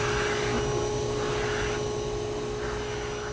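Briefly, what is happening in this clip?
Canister vacuum cleaner running with a steady motor hum while its hose and grooming nozzle are used on a long-haired cat's coat.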